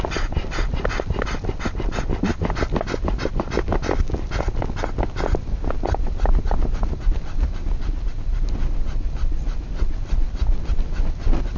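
Inflatable camping pillow being hand-pumped: a steady run of short rustling squeezes of nylon fabric and air, about three a second, fading to lighter strokes about halfway through.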